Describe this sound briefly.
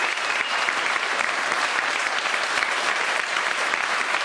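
A small group of people applauding steadily, continuous hand-clapping.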